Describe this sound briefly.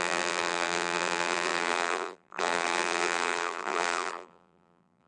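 Chainsaw running at high revs, cutting into a thin stick of wood.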